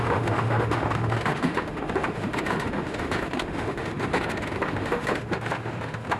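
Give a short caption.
Heavy rain falling, a dense, rapid patter of raindrops.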